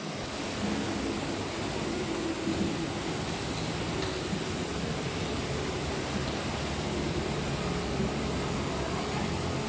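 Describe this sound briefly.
Steady ambient noise: an even hiss over a low rumble.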